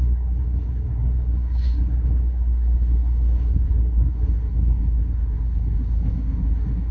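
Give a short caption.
A car driving along a road: a steady low rumble of engine and road noise.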